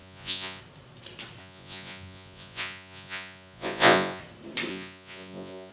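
Scissors making a series of short, sharp snips into the curved edges of a masking-tape pattern on paper: relief cuts that let the tape lie flat. About four seconds in comes a louder clack, likely the scissors set down on the table, then softer rustling as the tape is pressed down.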